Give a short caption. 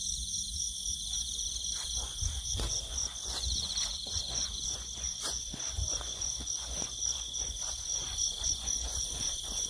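Night chorus of crickets and other insects: a fast pulsing high trill over a steadier lower buzz, without a break.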